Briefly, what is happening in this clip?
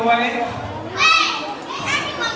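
Many children's voices at once: high-pitched chatter, calls and squeals overlapping, in a large hall.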